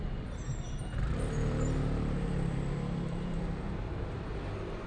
Tonghua St., Da’an Dist., Taipei City - walking in the Street
walking in the Street, Traffic noise, Sound of thunder